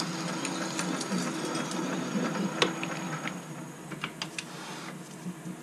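Metal lathe spinning down after its motor is switched off. The motor hum cuts out at the start, and the off-centre aluminium block in the four-jaw chuck coasts slower and slower to a stop, with scattered light ticks and rattles.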